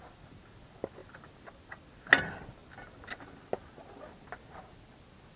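A few light knocks and clicks as a pike is dispatched with a wooden club and handled on the floor, the loudest knock a little over two seconds in.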